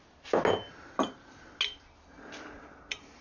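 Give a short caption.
Metal parts clinking and knocking together as they are handled.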